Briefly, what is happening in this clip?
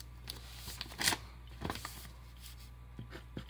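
Pen or pencil writing on paper in short scratchy strokes and ticks.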